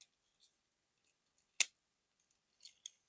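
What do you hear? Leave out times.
Plastic parts of a Transformers Optimus Prime figure clicking and snapping as it is transformed by hand. The clicks are faint and scattered.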